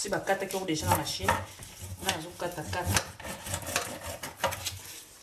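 Raw bone-in meat pieces handled with gloved hands and a knife in a plastic colander: irregular knocks, clatters and scrapes, several a second.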